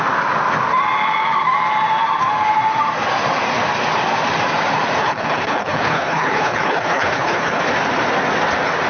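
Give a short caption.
Children's electric mini train ride running round its small circular steel track: a steady noise of the wheels on the rails.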